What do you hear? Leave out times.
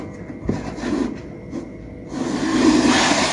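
Cardboard model-car box being handled and opened, and the acrylic display case taken out, giving rubbing and scraping noises.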